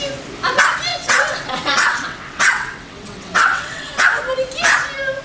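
A dog barking about seven times in a row, sharp loud barks roughly every two thirds of a second.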